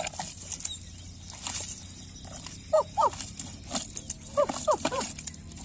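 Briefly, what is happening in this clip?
Bare hands digging into a mud crab burrow in waterlogged paddy soil: irregular wet squelches, slaps and scrapes of mud.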